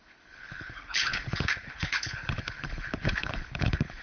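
Airsoft firefight at close range: from about a second in, a quick irregular string of sharp clacks and knocks, several with a dull thud, as shots are fired and BBs strike the wooden plank walls of the fort.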